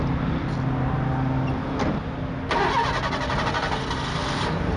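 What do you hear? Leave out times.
Car engine starting and running steadily.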